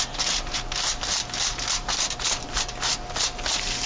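Tint brush stroking lightener onto a hair section laid on aluminium foil, in a quick even run of about four to five brush strokes a second that dies away shortly before the end.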